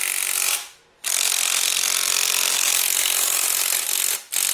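Pneumatic impact wrench hammering on a crankshaft pulley bolt to loosen it, in trigger pulls: one stops about a second in, a long pull of about three seconds follows, and another starts near the end.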